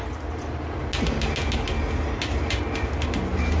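Metal spoon scraping and tapping against a plastic tray while thick burfi mixture is spread and pressed flat: a run of sharp clicks from about a second in, over a low steady hum.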